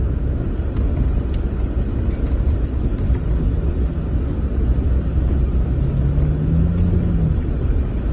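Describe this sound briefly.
Vehicle engine and road rumble heard from inside the cab while driving on a dirt trail. The engine note steps up and down a few times as speed changes, with a few faint ticks from gravel or rattles.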